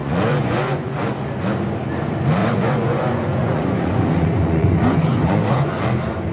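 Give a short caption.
El Toro Loco monster truck's supercharged V8 revving hard over and over, its pitch climbing and dropping many times as the truck drives and turns on the dirt.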